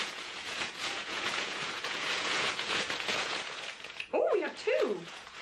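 Plastic mailing bag crinkling and rustling as it is opened and handled, for about four seconds, followed by a brief vocal sound near the end.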